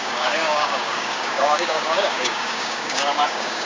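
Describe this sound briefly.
A boat's engine running steadily at slow speed, a low hum over a hiss of water and air.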